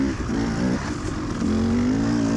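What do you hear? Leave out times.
Dirt bike engine being ridden, its revs constantly rising and falling with throttle changes.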